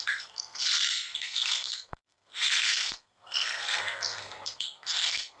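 A small pan of hot tempering oil with mustard and sesame seeds is tipped out and scraped onto khandvi rolls, making about five short rasping bursts with a few clicks.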